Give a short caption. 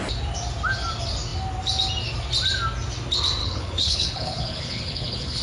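Many small aviary birds chirping and tweeting.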